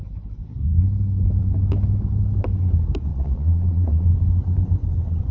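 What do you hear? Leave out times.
Vehicle engine rumbling under load during a tow-strap recovery in snow.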